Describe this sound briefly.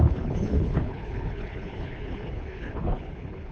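Wind buffeting the camera microphone over the rumble of a gravel bike rolling on rough asphalt, with a few sharp knocks from the bike jolting over bumps.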